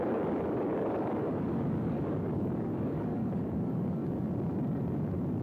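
Loud, steady low rumble of an atomic bomb detonation on the test film's soundtrack.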